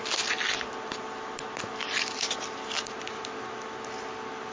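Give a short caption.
Clear plastic tube of soldering tips being handled: scattered clicks, taps and crinkles of hard plastic.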